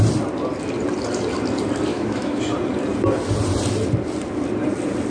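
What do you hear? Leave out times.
Orange halves twisted and pressed by hand on a manual citrus juicer: wet squishing and juice dripping.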